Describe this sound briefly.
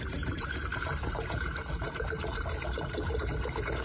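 Dichloromethane solvent pouring from a metal can into a glass jar: a steady trickling splash.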